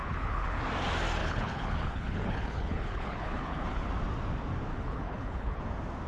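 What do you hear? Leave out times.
Road traffic heard from a moving bicycle: a steady low rumble and hiss of cars.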